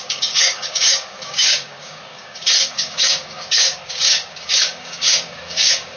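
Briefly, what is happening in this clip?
Steel trowel scraping and clinking against a mortar pan and the back of a ceramic tile as cement mortar is scooped up and spread on the tile. A rapid series of short scrapes and taps, with a few longer scrapes.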